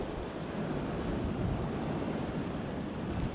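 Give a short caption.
Sea waves surging and washing against a rocky shore ledge, swelling and easing, with wind buffeting the microphone.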